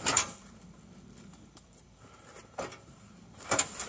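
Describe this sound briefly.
A large, heavy cardboard box being slid and shifted out of a car's cargo area onto a stand.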